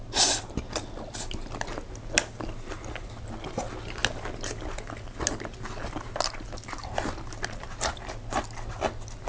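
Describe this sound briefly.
Close-miked eating.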